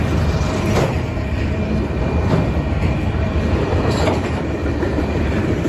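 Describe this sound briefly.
Freight cars of a passing manifest train.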